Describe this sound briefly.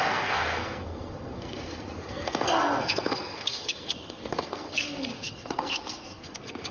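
Tennis rally on a hard court.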